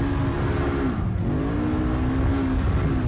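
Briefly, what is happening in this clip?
Polaris RZR side-by-side engine running hard on a dirt trail, heard from the open cab.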